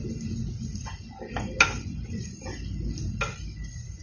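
Wooden spatula stirring onion and spice masala frying in oil in a steel pot, with scattered light scrapes and knocks against the pot's side; one sharper knock just under two seconds in.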